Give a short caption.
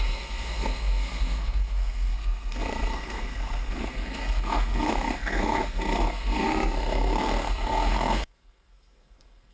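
Trail bike engine running under the rider on a rough forest track, revs rising and falling, over a heavy low rumble.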